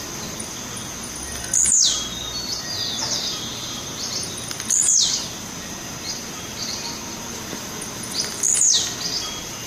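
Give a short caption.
Male papa-capim (seedeater) giving its courtship call.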